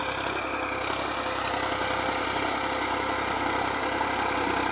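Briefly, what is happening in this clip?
Massey Ferguson 7250 tractor's three-cylinder diesel engine running steadily under load while pulling a tillage implement through a field, growing louder as it drives closer.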